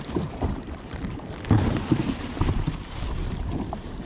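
Clear plastic bag crinkling and rustling in handling, over wind buffeting the microphone and choppy waves lapping.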